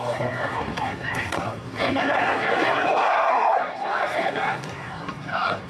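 Baseball spectators talking and shouting, growing loud about one and a half seconds in, just after a single sharp crack.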